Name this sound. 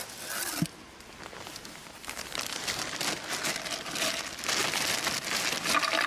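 plastic bag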